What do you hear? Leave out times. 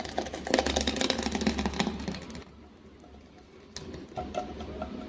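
Thick milk mixture poured from a pan into a glass bowl.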